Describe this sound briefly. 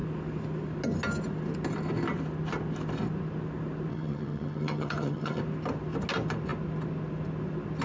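Metal parts clinking and scraping as a bracket and bolts are fitted by hand to an engine mount.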